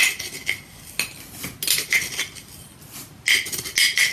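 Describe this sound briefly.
Sugar being spooned out of a glass jar: an irregular run of sharp clinks and taps of the spoon against the glass.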